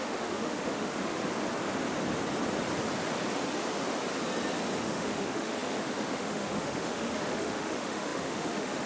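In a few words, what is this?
wind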